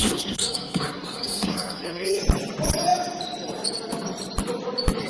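A basketball bouncing on a gym floor a few times at irregular intervals, with short high-pitched sneaker squeaks from players moving on the court.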